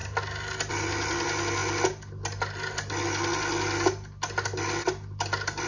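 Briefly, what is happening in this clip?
Rotary-dial telephone being dialled.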